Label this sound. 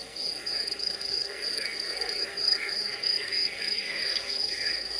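cricket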